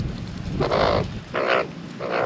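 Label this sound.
magpie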